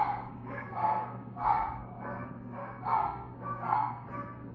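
A dog barking over and over at a steady pace, about one bark every three-quarters of a second, over a low steady hum.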